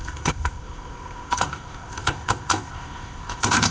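Sharp mechanical clicks from a switch being worked to power up a Mercedes R107 instrument cluster wired to a battery: single clicks through the first part, then a quick run of them near the end. A low steady hum sits underneath.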